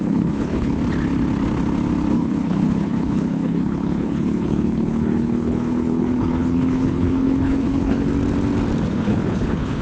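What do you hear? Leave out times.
Briggs & Stratton LO206 four-stroke single-cylinder kart engine at race pace, heard onboard.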